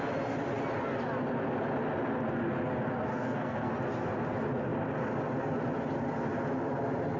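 Steady jet engine noise from a formation of nine BAE Hawk T1 jet trainers flying overhead trailing smoke, with voices underneath.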